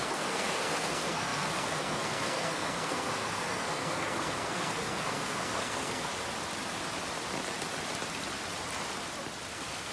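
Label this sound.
rain and floodwater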